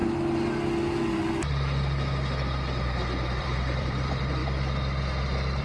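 For the first moment the outboard motors on the canoe raft run with a higher hum. About 1.4 s in there is an abrupt cut to a crawler bulldozer's diesel engine running steadily with a low drone, over the hiss of rushing floodwater.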